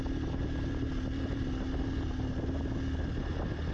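Motorcycle engine running steadily while riding; its steady engine note drops away about three seconds in.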